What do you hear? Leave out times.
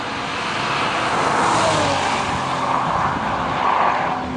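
BMW E36 M3's straight-six engine at full throttle, its pitch climbing steeply several times as it accelerates and dropping in between as it slows for corners.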